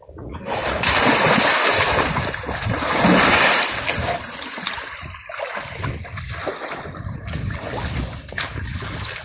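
Asian elephant splashing about in a muddy pool: water sloshing and splashing around its body, with short sharp splashes, starting about half a second in and stopping just before the end.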